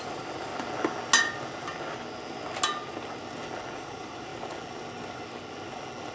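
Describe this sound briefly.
Instant ramen noodles simmering in broth in a covered stainless pan, a steady bubbling. A glass pot lid clinks against the pan a few times.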